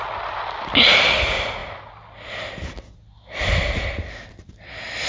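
Pitched-down sound track of a TV channel logo ident: a steady hiss, then four breathy whooshing bursts, the first and loudest about half a second in.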